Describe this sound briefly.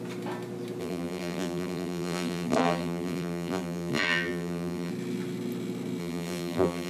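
Kitchen dishes and utensils being handled.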